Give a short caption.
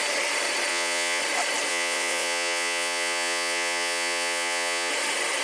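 Cooling fans of running ASIC crypto-mining rigs: a steady, even whoosh of high-speed fans with a few faint steady whining tones in it.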